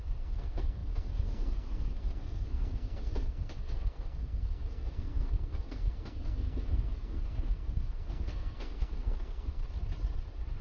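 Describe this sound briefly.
Local passenger train running on the rails, heard from on board: a steady heavy rumble with sharp clacks at uneven intervals as the wheels cross rail joints.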